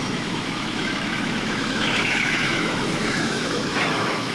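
Road traffic on an unpaved dirt road: a minibus and cars driving past, engines and tyres on the dirt, with a louder moment about two seconds in.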